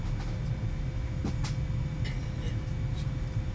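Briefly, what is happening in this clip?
Boeing 787-9 cabin noise heard from a window seat over the wing: a steady low rumble with a few steady whining tones from the idling engines and air systems as the airliner is pushed back.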